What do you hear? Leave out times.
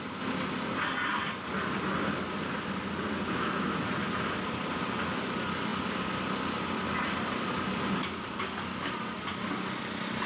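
Hyundai 220LC crawler excavator's diesel engine running steadily under load as the bucket digs and lifts broken concrete rubble.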